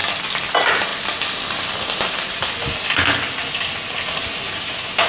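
Hot oil sizzling in a nonstick kadai as slit green chillies fry in a tempering of urad dal, mustard seeds, cumin and dried red chilli. A steady hiss runs throughout, with a few sharp crackles and pops.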